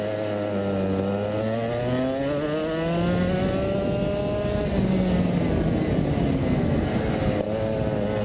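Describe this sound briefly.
Rotax 125cc single-cylinder two-stroke kart engine heard onboard at racing speed.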